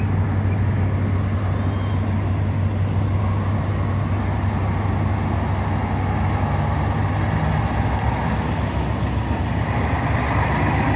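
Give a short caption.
Diesel engines of intercity coaches running as they pull out of the bus station and pass close by, a steady low rumble.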